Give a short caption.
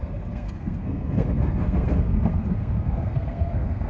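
Odakyu 3000-series commuter train running on the rails, heard from the driver's cab.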